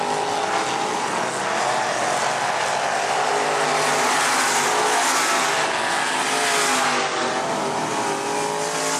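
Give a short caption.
A pack of dirt-track modified race cars running hard around the oval, several engines at once, their pitch rising and falling.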